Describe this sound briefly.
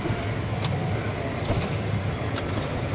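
Tractor engine running steadily under load, heard from inside the cab as a low, even drone, with a few faint clicks.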